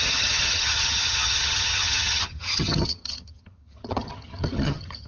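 Cordless drill spinning a spring-loaded cylinder hone inside a Ski-Doo snowmobile engine cylinder: a steady whirring scrape for nearly three seconds that stops suddenly. A loud knock follows, then a few lighter knocks as the parts are handled.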